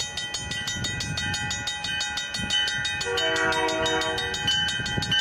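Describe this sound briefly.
CN freight train's lead diesel locomotive sounding its multi-chime air horn.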